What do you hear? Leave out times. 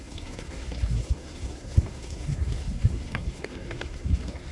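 Riding noise of a bicycle on a dirt forest road, picked up by a handlebar-mounted camera: a rushing, rumbling noise with a few knocks.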